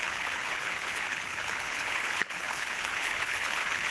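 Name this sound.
rain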